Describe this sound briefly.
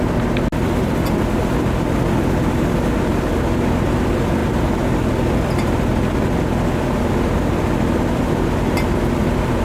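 A steady rushing noise with a low hum underneath.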